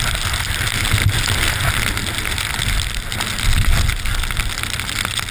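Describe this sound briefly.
Skis hissing through deep powder snow on a steady downhill run, with wind rumbling on the microphone and the odd low thump from the bumps of the descent.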